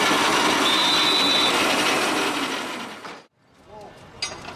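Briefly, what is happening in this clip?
Horse-pull dynamometer truck being dragged by a team of draft horses: a steady, loud mechanical rattling and grinding from the machine.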